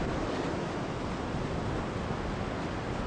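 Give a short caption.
Surf washing onto a beach, with wind on the microphone.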